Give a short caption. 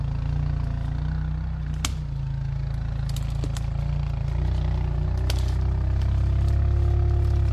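A small off-road engine idling steadily.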